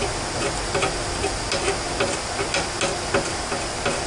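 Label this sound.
soldering iron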